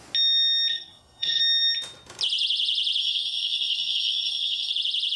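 Xena XN15 disc lock alarm set off by disturbance: after faint handling noise, two half-second warning beeps a second apart, then from about two seconds in its piercing 110 dB siren sounds, a loud high tone warbling rapidly.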